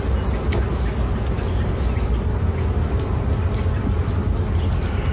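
Honeybees buzzing faintly around an open hive over a steady low outdoor rumble, with scattered short high chirps.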